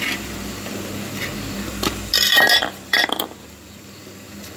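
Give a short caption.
Hard PVC pipe fittings and a plastic ball valve being handled and pushed together, giving scattered sharp clacks and knocks, with a few louder clusters.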